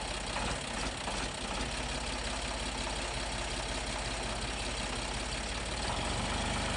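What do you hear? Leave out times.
Long 2510 DTC tractor's three-cylinder diesel engine running while the tractor is driven back and forth.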